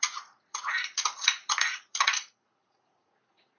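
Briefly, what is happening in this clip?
A spatula scraping and knocking against a pan as it stirs sugar into hot milk and ghee, the first step of a milk-and-sugar syrup.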